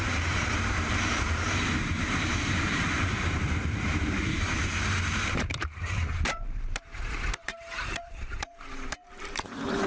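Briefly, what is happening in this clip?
Steady motor-vehicle engine and road noise.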